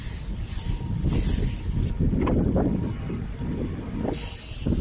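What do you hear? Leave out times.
Airless paint spray gun hissing as it sprays undercoat primer onto corrugated steel roofing.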